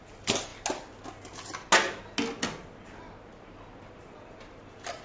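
Kitchen handling noises from a plastic food container and a metal baking tray as pepper strips are laid on chicken: about six short clicks and clatters, the loudest about one and a half seconds in, over a faint steady low hum.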